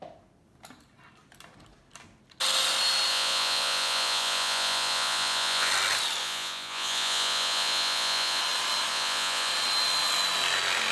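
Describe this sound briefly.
Electric carving knife running as it slices through a rump roast, a steady motor whine whose pitch sags each time the blade bites into the meat and recovers between cuts, several times over.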